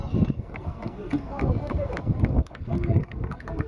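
People talking in the background, several voices, over a low rumbling noise. A brief high whistle-like tone sounds at the very start.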